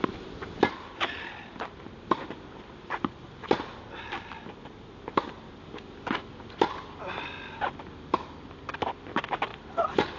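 Tennis rally: sharp racket-on-ball hits about every three seconds, with fainter ball bounces and hits between them.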